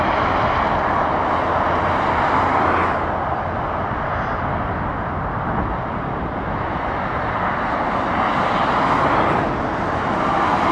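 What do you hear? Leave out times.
Road traffic passing on a dual carriageway: tyre and engine noise of lorries and cars, swelling and easing as each group of vehicles goes by.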